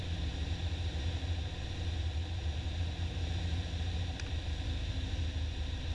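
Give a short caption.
Piper Warrior's four-cylinder Lycoming engine and propeller running steadily in flight, a loud, even low drone heard inside the cockpit.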